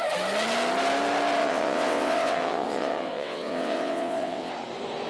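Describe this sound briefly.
Drift cars' engines revving up and down hard, among them a BMW E30 running a V8 from an E39 M5, with tyres squealing and skidding.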